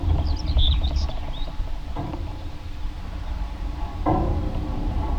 Nida, Lithuania, pole at airport
abandoned Nida airport. a pole of broken wind direction meter. the recording is a mix from contact and omni microphones
May 2018